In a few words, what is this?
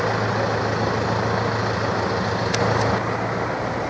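engine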